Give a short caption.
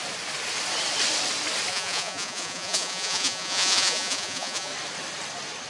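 Forest ambience: a steady hiss of leaves and air with several swells of rustling and a few short clicks.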